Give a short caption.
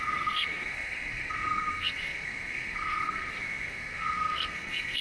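Night-time nature ambience.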